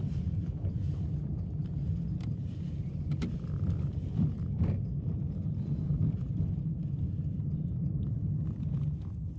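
Suzuki car's engine and road noise heard from inside the cabin while driving: a steady low rumble, with a few faint clicks and knocks.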